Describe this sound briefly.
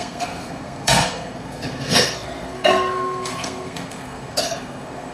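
Stainless steel colanders and pots knocking and clinking at irregular intervals as tomatoes are handled, a few strikes leaving a short metallic ring, with water splashing from tomatoes being washed in a sink.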